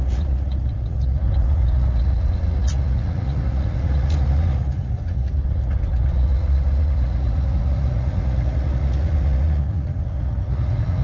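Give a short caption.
Volvo VNL780 semi-truck's diesel engine heard from inside the cab, pulling away and working up through the gears of its manual transmission. The engine note dips briefly at each of several shifts. A few sharp clicks come over the engine sound.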